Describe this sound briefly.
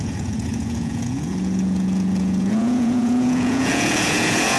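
Chevrolet Nova drag car's engine idling with a steady, lumpy note for most of the stretch.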